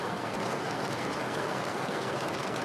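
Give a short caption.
Steady rain falling, a faint, even hiss.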